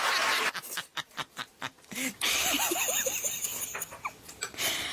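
Close-up eating sounds of a man chewing food: a quick run of about seven crunchy clicks, then short high squeaky sounds.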